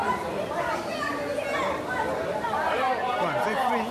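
Crowd chatter: many people talking at once in overlapping voices, with no single speaker standing out, at a steady level.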